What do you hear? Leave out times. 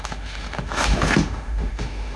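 Fabric rustling and crinkling as clothing is handled close by.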